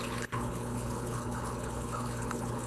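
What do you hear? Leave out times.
Aquarium filter running: water trickling and splashing into the tank steadily, over a low steady hum.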